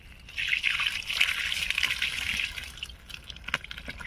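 Water poured from a plastic bucket with live koi (climbing perch) into a woven bamboo basket, gushing and draining through the weave. After about three seconds it thins to scattered drips and light taps.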